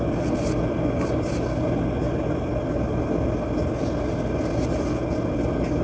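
Steady low background hum and hiss, with a few faint soft ticks.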